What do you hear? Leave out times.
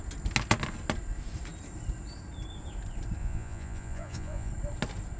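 Sharp clicks and taps from handling a giant freshwater prawn and its fishing rig.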